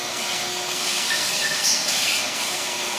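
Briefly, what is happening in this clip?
Vacuum cleaner running steadily, with a continuous rushing noise and a faint steady whine, used to clean dust out of electrical switchgear cubicles.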